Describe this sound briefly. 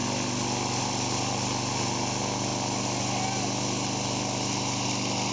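Ritter wind machine running steadily for a simulated storm: a loud, constant motor drone with rushing fan wind.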